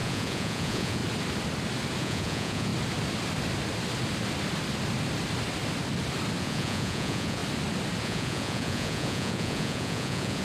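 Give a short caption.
Swollen river cascading in whitewater rapids over rock ledges, a steady, unbroken rush of water.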